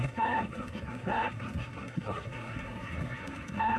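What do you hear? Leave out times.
MendelMax 2 RepRap 3D printer running a print at 60–90 mm/s: the stepper motors and moving carriage make a steady, busy whirring and buzzing.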